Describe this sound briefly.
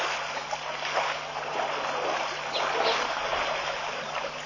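African elephants wading in a shallow waterhole, the water sloshing and splashing around their legs in uneven surges.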